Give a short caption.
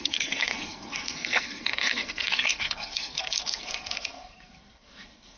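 Small plastic doll and its rubbery clip-on dress being handled and pulled apart.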